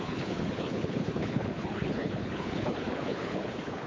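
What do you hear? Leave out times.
Surf washing onto a sandy beach, with wind on the microphone and the scattered chatter of people around, a steady noise that swells gently now and then.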